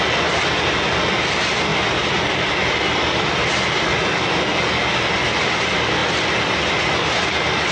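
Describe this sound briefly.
A steady, even rushing noise from a running machine holds throughout, with a few brief knocks scattered through it.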